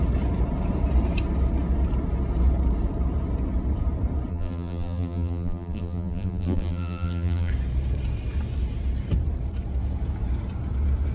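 Road vehicle driving along, with a steady low rumble of engine and road noise.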